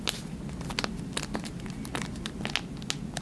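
Close-up handling of a small plastic mood pod by fingers, giving irregular sharp clicks, taps and crinkles throughout.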